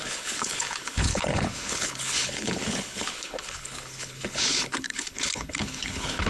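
Kayak handling on calm water: paddle splashes and knocks against the plastic hull, with a louder low thump about a second in and a few sharp knocks near the end.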